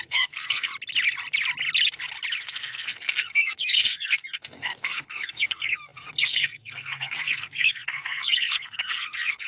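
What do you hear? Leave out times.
A flock of budgerigars chattering continuously, a dense warble full of quick, sharp chirps.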